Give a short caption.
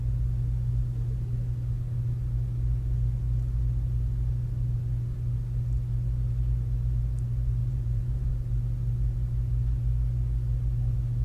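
Steady low electrical hum with light hiss, even in level throughout.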